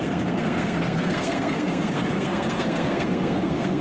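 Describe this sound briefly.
London Underground 1962 Stock rail adhesion train running along the platform.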